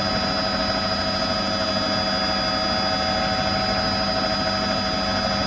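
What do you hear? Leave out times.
Steady drone of a helicopter heard from on board, with several steady whining tones over a constant rushing noise that does not change.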